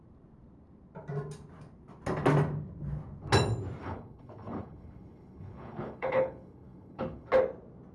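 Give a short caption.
Hand hammer striking red-hot steel on an anvil, upsetting a four-rod twisted basket handle to open out the basket.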